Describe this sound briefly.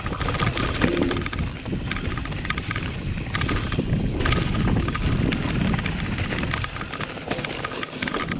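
Mountain bike riding down a forest singletrack.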